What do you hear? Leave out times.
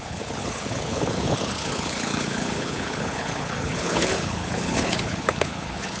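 Small motor scooter engine running as the scooter is ridden slowly, a steady low drone throughout.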